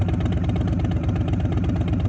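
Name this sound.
motorcycle engine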